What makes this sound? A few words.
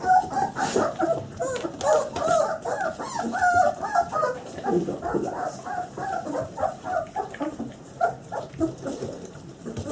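puppy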